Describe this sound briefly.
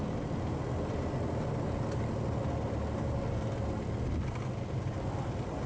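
Tour bus engine and road noise heard from inside the cabin: a steady low rumble with a faint steady whine above it and a few light clicks.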